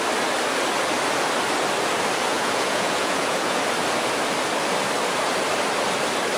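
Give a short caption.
Mountain creek rushing over boulders in whitewater rapids: a steady, unbroken rush of water.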